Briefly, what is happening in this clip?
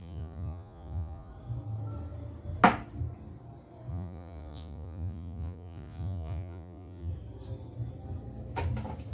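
Objects knocked and set down on a wooden tabletop.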